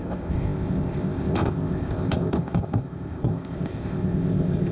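A steady low motor hum runs throughout. Over it come several sharp clicks and taps, spread over a couple of seconds near the middle, as pliers are handled against a plywood panel.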